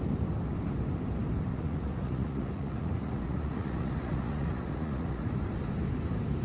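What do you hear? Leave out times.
Pacific Ocean surf breaking and washing up a sandy beach.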